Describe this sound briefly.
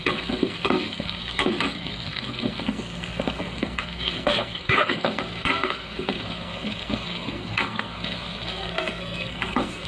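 Sweet potato slices sizzling as they fry in butter in a rice cooker's inner pot, with a steady hiss.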